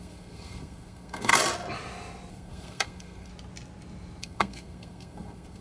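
Handling noise at a soldering bench: a short rustling clatter about one and a half seconds in, then a few small sharp clicks and ticks as the soldering iron and a wire lead are brought to the capacitor terminals on the metal amplifier chassis. A faint steady low hum runs underneath.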